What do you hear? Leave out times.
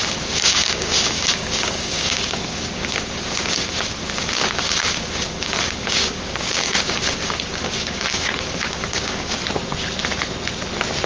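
Thin clear plastic bag crinkling and rustling in irregular bursts as a cat pushes and rubs its head around inside it, drawn by the bag's leftover silvervine scent.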